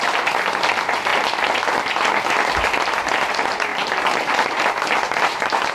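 A roomful of people applauding, dense steady clapping throughout.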